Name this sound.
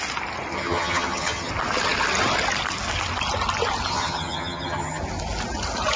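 water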